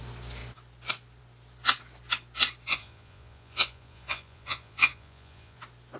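Metal wire potato masher clinking against a ceramic bowl while mashing cooked potatoes: about a dozen sharp, irregular clicks, one or two a second.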